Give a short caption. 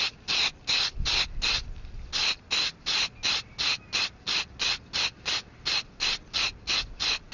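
Hand-sanding the metal gear housing of a Makita DF458D cordless drill with sandpaper, rasping back and forth.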